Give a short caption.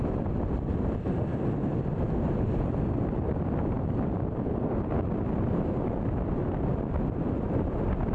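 Motorcycle running while riding along a road, with wind buffeting the microphone in a steady, loud rush.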